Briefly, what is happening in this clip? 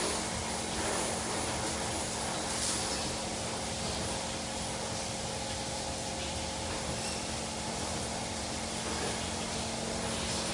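Cabin sound of a Kawasaki Kinki Sharyo C151 metro train running: steady rumble of wheels on rail under a steady motor hum, with a few sharp clicks scattered through.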